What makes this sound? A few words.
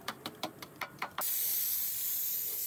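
spray gun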